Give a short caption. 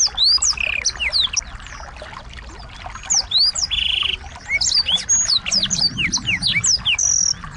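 Small songbirds chirping.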